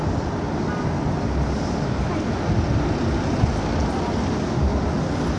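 Steady outdoor rumble of road traffic and wind at a railway level crossing, with no distinct tones standing out.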